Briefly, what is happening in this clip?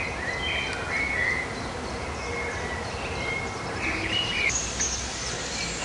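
Small birds chirping and singing, short high notes coming in quick succession, over a steady outdoor background noise.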